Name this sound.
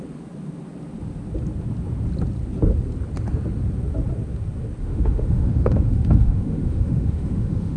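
wind noise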